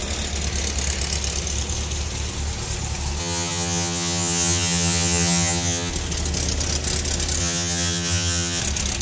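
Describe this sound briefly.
Engine running at idle close by, a steady low rumble, with other cars driving past.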